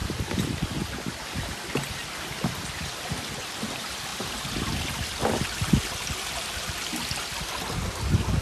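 Footsteps thudding irregularly on a wooden boardwalk as someone walks along, over a steady background hiss.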